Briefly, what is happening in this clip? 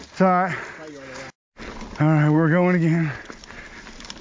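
Specialized Enduro mountain bike rolling fast down a leaf-covered dirt trail, tyres and drivetrain running with a repeating noise from the bike's front end that the rider has just noticed.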